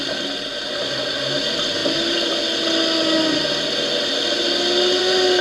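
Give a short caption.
Off-road vehicle engine running as it drives along a muddy, puddled forest track, its pitch rising and falling with the throttle.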